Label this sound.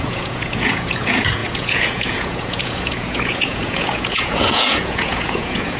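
chewing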